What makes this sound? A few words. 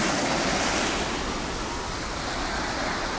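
ocean waves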